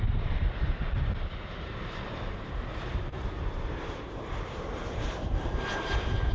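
Jet airliner's engines passing: a steady rush over a gusty low rumble, with a faint whine that sinks slightly in pitch over the last couple of seconds.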